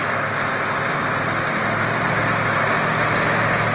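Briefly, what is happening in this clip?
Heavy diesel dump trucks (Mitsubishi Fuso) pulling uphill under load, a steady loud engine rumble that grows louder as one passes close.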